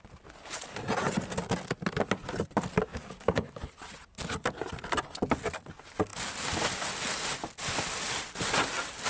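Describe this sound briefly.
A cardboard box being opened and unpacked by hand: flaps and molded pulp packing rustling and knocking.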